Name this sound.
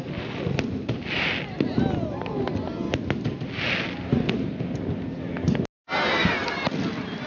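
fireworks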